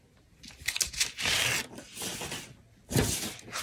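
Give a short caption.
Paper target sheets being handled and swapped: several rustling, crinkling sweeps of paper.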